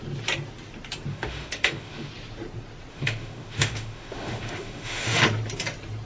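Shower curtain hooks clicking against the curtain rod as the curtain is hung, a string of separate sharp clicks, with the plastic curtain rustling for a moment about four and a half seconds in.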